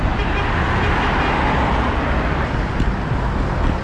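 Road traffic noise: vehicles running past with a steady rush, and one sharp click about three seconds in.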